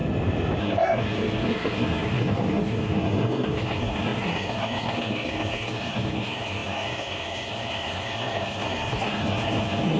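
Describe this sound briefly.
Electric locomotive hauling a long freight train past at speed.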